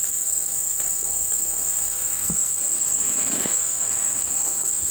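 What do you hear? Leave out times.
Late-summer insect chorus of crickets or katydids.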